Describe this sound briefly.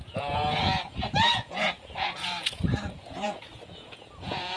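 A flock of domestic geese honking while they feed.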